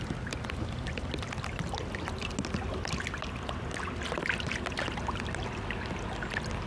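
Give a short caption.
Shallow muddy water flowing and gurgling along a channel past a mosquito-net fish trap, with frequent small sharp splashes throughout.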